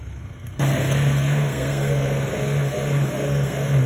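Off-road 4x4's engine running hard at high revs, cutting in abruptly and loudly about a second in with a pulsing, uneven note over a broad hiss.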